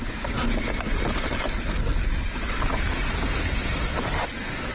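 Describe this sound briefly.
Mountain bike descending a dirt trail: tyres crunching over dirt and rock with the bike rattling over bumps, under heavy wind buffeting on the helmet or chest camera's microphone.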